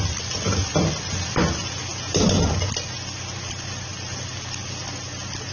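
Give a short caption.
Onions and ground spices (red chilli, turmeric, salt) sizzling in hot oil in a metal kadhai as they are fried (bhuna) and stirred with a metal slotted spoon.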